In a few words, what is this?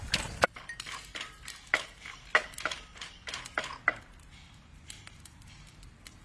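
mortar and pestle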